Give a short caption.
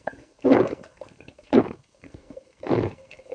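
Ice cubes clinking against glass and carbonated soda being poured.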